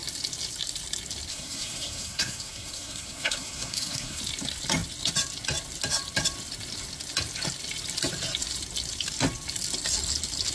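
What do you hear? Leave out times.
Sweet potato stems sizzling as they are stir-fried in a wok, with frequent irregular clicks and scrapes of a metal slotted spatula and a silicone ladle against the pan.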